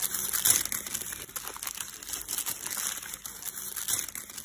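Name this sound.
paper wrapper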